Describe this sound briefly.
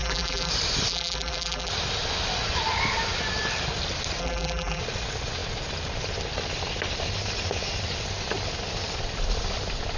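Quicklime slaking in water in a steel basin, a steady hissing fizz as the lime reacts and heats the water to a boil.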